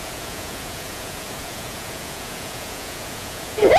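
Steady TV static hiss from a television that has lost its signal after the satellite is destroyed. Near the end a much louder voice cuts in with a rising yell.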